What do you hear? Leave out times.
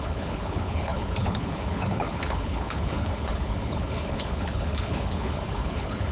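Shrimp-and-pork paste balls deep-frying in hot oil: a steady sizzle with scattered crackles and pops.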